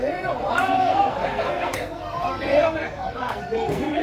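Crowd chatter: many spectators' voices talking and calling over one another, with a few short sharp knocks.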